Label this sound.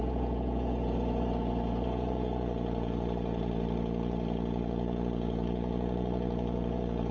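car engine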